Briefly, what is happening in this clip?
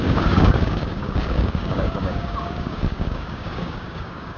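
Wind rumbling on the microphone, with short calls from distant voices now and then.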